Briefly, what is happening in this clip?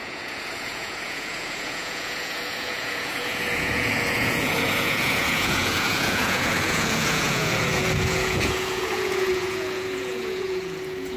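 Electric city bus approaching and pulling in close by on a wet road.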